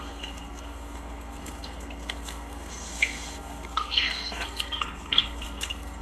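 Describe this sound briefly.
Close-up eating sounds of crispy fried chicken: scattered crunches and wet mouth clicks from biting and chewing, over a steady low hum.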